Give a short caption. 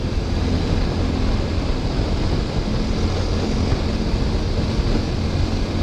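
Steady wind rush over the microphone of a motorcycle cruising at highway speed, with the even drone of the TVS Apache RTR 200 4V's single-cylinder engine under it.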